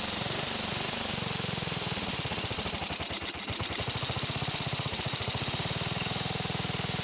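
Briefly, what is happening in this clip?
Briggs & Stratton 12 hp flathead vertical-shaft engine running while its carburetor idle speed and idle mixture screws are turned back and forth to set the idle.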